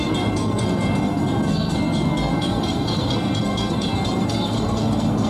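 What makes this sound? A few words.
crossing bell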